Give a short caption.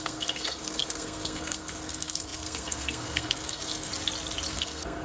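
Battered wild-plant tempura frying in sesame oil in a frying pan, a steady sizzle with many small crackles and pops.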